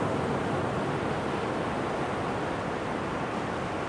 Puerto Lopez, Équateur - Oceano Pacifico